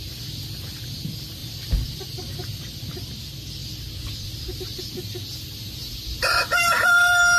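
A rooster crowing once near the end: a few short choppy notes, then a long held note. Before it there is only faint background with one dull thump about one and a half seconds in.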